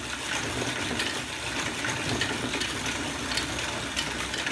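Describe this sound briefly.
Homemade magnet-assisted bicycle drive running, its chain, sprockets and rear wheel turning with a mechanical whir and rattle.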